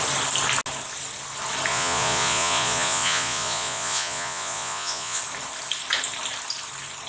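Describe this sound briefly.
Hot oil sizzling and bubbling around red lentil (masoor dal) pakora batter frying in a pan, with scattered small pops.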